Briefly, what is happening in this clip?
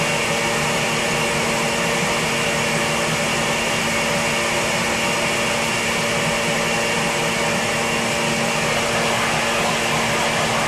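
Countertop blender motor running steadily at full speed, puréeing a red chile and tomato adobo sauce.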